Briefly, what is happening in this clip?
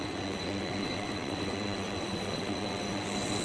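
Twin-screw plastic sheet extrusion line running.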